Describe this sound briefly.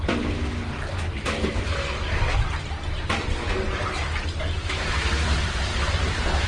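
Water pouring from a hose into a large stainless steel basin, a steady splashing fill over a constant low hum.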